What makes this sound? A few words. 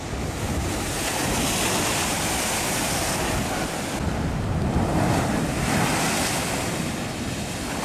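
ocean waves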